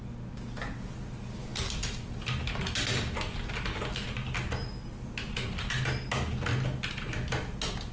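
Typing on a computer keyboard: a run of uneven key clicks that starts about half a second in and stops shortly before the end.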